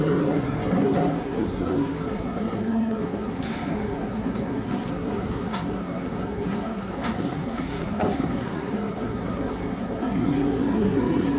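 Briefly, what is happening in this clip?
Hino BJG-HU8JLFP city bus running, heard from inside.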